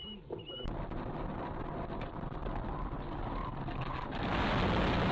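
Road, wind and engine noise of a moving car, a dense steady rush that grows louder about three and a half seconds in.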